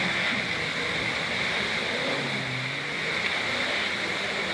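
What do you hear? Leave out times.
Jeep Cherokee XJ's engine revving under load as its spinning rear tyre churns through deep muddy water, with a steady rush of spray and splashing throughout.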